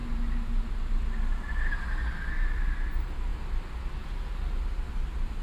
cologne, autobahnabfahrt - innere kanalstrasse, im verkehr
abfahrt von der a 57 nach köln nord - stauverkehr vor der ampel - nachmittags - parallel stadtauswärts fahrende fahrzeuge - das quietschen eines zu schnellen pkw in der kurve - streckenaufnahme teil 02
soundmap nrw: social ambiences/ listen to the people - in & outdoor nearfield recordings